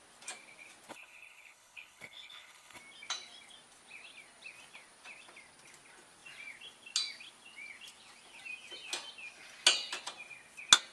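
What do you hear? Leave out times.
Irregular sharp metal clinks of a hand wrench working the side-step bracket bolts under a pickup truck.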